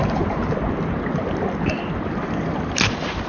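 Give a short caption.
Steady low wash of sea water and wind.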